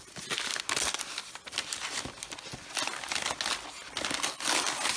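Brown kraft packing paper crinkling and rustling as a cardboard box is pulled free of it and handled, in irregular crackles with a few louder crinkles.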